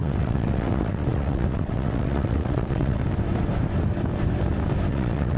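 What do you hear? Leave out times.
Steady wind rushing over the action camera's microphone on a moving Honda Forza 350 scooter, with the scooter's engine and tyre noise underneath.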